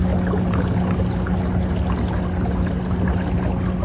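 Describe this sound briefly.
A small boat motor running steadily at one pitch, with water trickling and lapping against the hull.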